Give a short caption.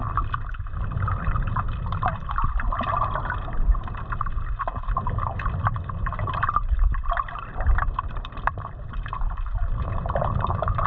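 Underwater water noise picked up by a submerged camera while snorkeling: a steady wash of moving water with many faint clicks throughout.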